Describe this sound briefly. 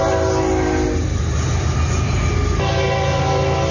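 Florida East Coast Railway diesel freight locomotives passing while sounding their air horn, a steady chord in several blasts: long, short, long.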